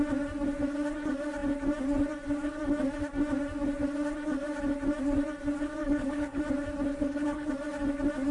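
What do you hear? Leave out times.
Housefly buzzing: a steady, unbroken drone that wavers slightly in pitch.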